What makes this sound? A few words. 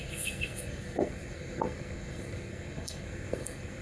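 bird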